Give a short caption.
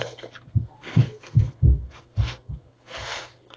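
Clear plastic poly bag crinkling and rustling in short bursts as a folded jersey is pulled out of it, with several soft thuds from the handling.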